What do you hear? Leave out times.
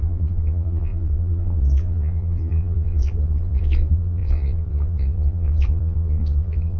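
A person eating Paldo Bibimmen cold spicy noodles close to the microphone.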